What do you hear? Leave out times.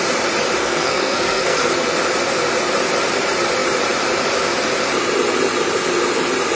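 Small household rice mill running steadily, milling paddy, with a loud even whirr.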